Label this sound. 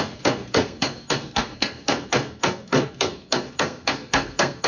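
hammer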